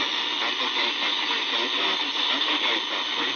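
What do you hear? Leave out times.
Tecsun R9012 portable shortwave receiver playing the 40-metre amateur band through its small speaker: steady static hiss with a faint, wavering voice underneath that is hard to make out.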